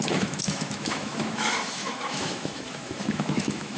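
A quick, uneven run of clicks and knocks, the sharpest just before a second in.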